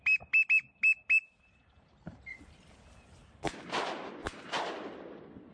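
A waterfowl whistle call blown in six short, even peeps at one steady pitch. A few seconds later come two shotgun shots under a second apart, each trailed by a fading echo.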